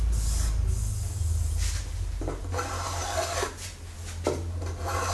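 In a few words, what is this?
hand tool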